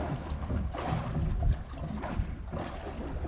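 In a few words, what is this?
waves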